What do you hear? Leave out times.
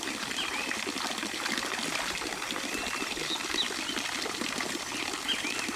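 Outdoor birdsong.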